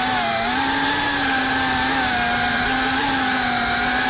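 FPV quadcopter's brushless motors and propellers whining in flight, loud and continuous, its pitch mostly steady with slight wavers as the throttle shifts.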